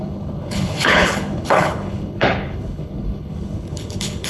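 Kitchen knife cutting an onion on a wooden cutting board: three sharp knocks of the blade on the board, each with a short ring, then a few lighter clicks near the end.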